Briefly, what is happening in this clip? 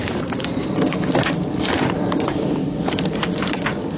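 Large stone rocked and pressed down on a wooden board with paper, used as a makeshift printing press for a drypoint print: irregular sharp cracks and knocks over a steady low hum.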